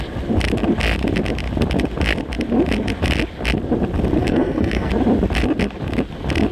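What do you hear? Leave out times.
Skis sliding and scraping over packed snow at speed, with wind buffeting a GoPro Hero 3 microphone mounted low by the ski boot. A steady rumble and rough hiss, peppered with frequent sharp clicks and rattles.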